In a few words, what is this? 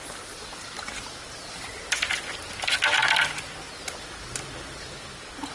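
pebbles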